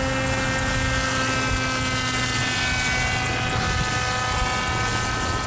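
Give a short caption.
Radio-controlled VersaWing model plane's motor and propeller whining overhead, a stack of steady tones that shift with the throttle.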